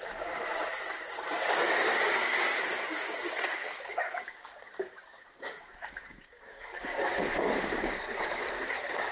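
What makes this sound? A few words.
pool water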